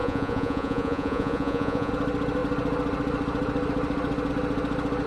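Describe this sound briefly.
Two-stage reciprocating air compressor, belt-driven by a three-phase induction motor, running and pumping air into its storage tank.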